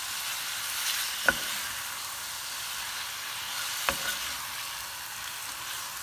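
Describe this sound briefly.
Chunks of meat frying and sizzling in a nonstick pan while a slotted spatula stirs them. The spatula knocks sharply against the pan a few times.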